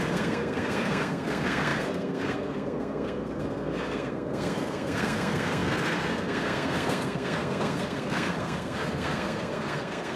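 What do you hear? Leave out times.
Cabin noise aboard a 2016 Gillig Advantage low-floor diesel transit bus under way: its Cummins ISL9 engine running beneath steady road noise, with frequent rattles and knocks from the body.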